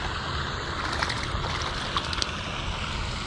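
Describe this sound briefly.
Wind buffeting the microphone over a steady hiss of water.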